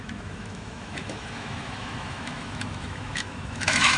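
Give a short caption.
Toy die-cast cars clicking as they are set down on a toy race-track ramp.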